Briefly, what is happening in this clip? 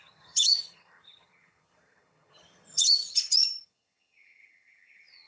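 Crimson sunbird calling.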